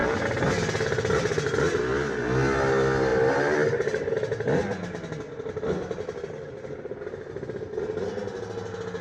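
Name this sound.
motorcycle engine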